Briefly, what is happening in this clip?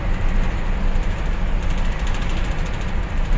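Steady low rumble with a grainy rushing hiss over it, aboard a bulk carrier under way in rough seas: ship's engine, wind and sea noise blended, with no single event standing out.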